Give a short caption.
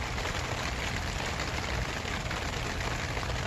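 Steady rain falling, an even hiss of drops on grass and surfaces.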